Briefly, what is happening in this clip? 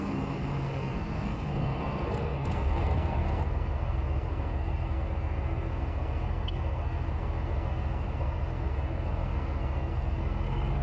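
John Deere 6910 tractor's six-cylinder turbo diesel engine running.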